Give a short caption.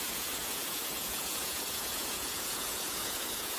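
Water pouring steadily down an apartment complex's artificial rock waterfall into its pond, a continuous even rush of falling water.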